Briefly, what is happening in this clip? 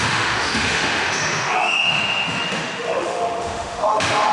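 A basketball bouncing on a wooden gym floor among players' shouts, all echoing in a large hall.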